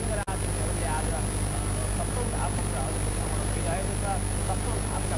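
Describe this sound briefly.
A man talking steadily throughout, over a constant low hum and a thin high-pitched whine.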